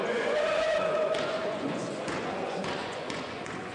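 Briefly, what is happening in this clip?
Basketball bouncing on a hardwood gym floor during play, with players shouting and calling out to each other on court.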